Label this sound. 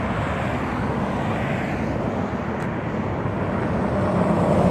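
road traffic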